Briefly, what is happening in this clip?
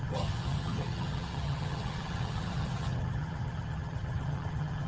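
Stationary train's engine idling with a steady low hum.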